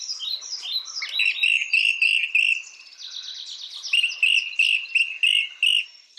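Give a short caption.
Wild birds calling.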